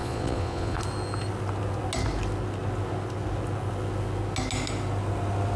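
Wooden chopsticks clicking against the rim and side of a stainless steel pot while stirring sliced squash in water: a few single taps, then a quick cluster of three, over a steady low hum.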